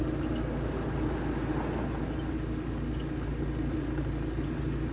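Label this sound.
car interior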